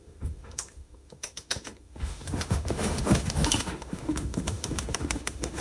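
A small dog's claws clicking and scratching on a leather couch as it moves about on it. The clicks and rustles are sparse at first and come thick and fast from about two seconds in.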